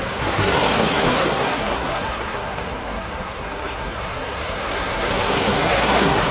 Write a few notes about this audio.
the waves, traffic sound, Sony PCM D50